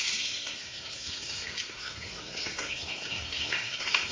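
Snakehead fish steaks sizzling as they fry in hot oil in a frying pan, a steady hiss with scattered pops and crackles as more pieces are laid in.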